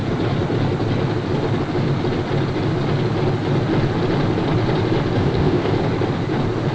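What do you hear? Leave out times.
A Douglas AD-1 Skyraider's Wright R-3350 eighteen-cylinder radial engine running rough and steady at low power as the plane taxis.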